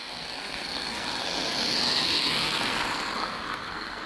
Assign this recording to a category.
Sound effects > Vehicles